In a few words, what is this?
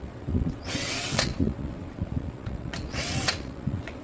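cordless drill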